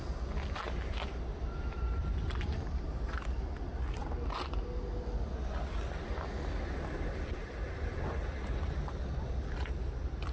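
Steady low outdoor rumble with a few sharp clicks and taps scattered through it.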